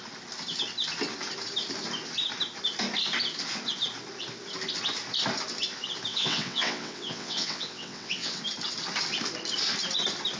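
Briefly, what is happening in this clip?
A brood of baby chicks peeping continuously, many short, high chirps overlapping one another.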